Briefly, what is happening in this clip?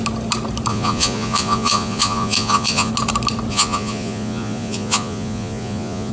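Calcium chloride pellets rattling inside a glass test tube of water as it is shaken to dissolve them.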